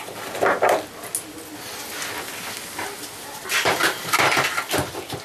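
Metal clinks and knocks of tools and faucet parts being handled at a bathtub faucet valve, in scattered clusters about half a second in and again from about three and a half seconds in, with a sharp knock near the end.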